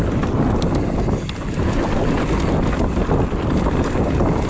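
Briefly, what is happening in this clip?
Wind rushing over a handlebar-mounted action camera's microphone as a downhill mountain bike rolls fast down a dirt trail, over a steady rumble of knobby tyres on dirt and a continuous light rattle of the bike over rocks and roots.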